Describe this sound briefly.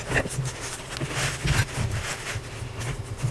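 Fountain pen with a fine black steel nib writing on paper: soft scratching strokes in a few bursts.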